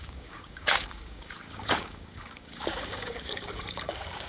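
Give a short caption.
Shallow stream trickling over stones, with splashing and sloshing as vegetables are washed by hand in the water.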